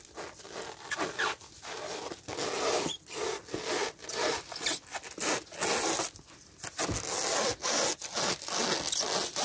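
Plastic stretch film being pulled off a hand roll and wrapped taut around a frame, a crackly rasping noise in repeated pulls that grow louder in the second half.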